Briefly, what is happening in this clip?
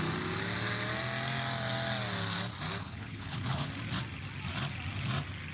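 Mud truck's engine revving hard in a mud pit.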